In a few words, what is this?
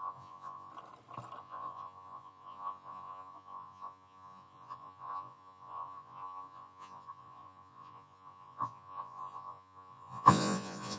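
frying food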